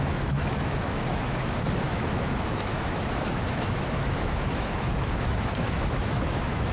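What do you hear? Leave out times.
Steady rain falling, with a few faint clicks scattered through it.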